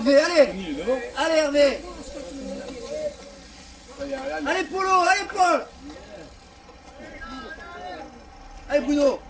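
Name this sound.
spectator shouting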